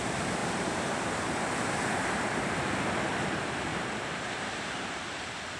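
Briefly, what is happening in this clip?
Ocean surf breaking on a sandy beach.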